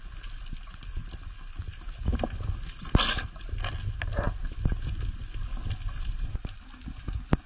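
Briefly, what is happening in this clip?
Underwater reef ambience: a steady fine crackling.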